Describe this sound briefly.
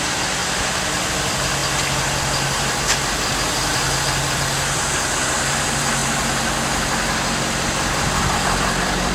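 Ford F-550's Power Stroke V8 diesel idling steadily with a low, even hum.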